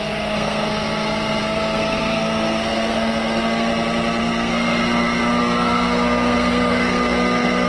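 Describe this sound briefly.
Small watchmaker's lathe motor running at high speed for polishing a clock pivot with peg wood and diamantine paste.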